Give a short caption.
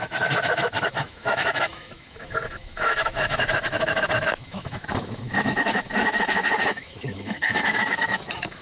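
Japanese pull saw cutting across a wooden tenon shoulder in long rasping strokes.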